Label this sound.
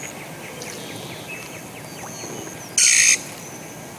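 animal call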